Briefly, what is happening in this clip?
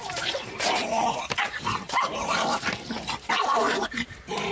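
Small black puppy barking in short, sharp bursts, several in a row, with growling between the barks.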